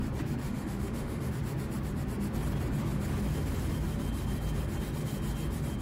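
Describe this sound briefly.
Green nylon scouring pad rubbed lightly back and forth over the steel blade of a 1950s Stanley carpenter's square, a faint rasping scrub in quick, even strokes.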